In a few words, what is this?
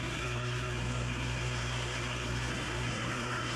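vehicle engine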